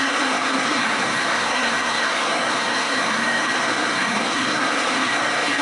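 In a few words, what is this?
machine noise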